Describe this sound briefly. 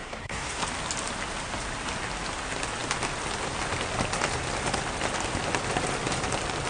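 Steady rain, first on a tiled roof with runoff dripping from the edge.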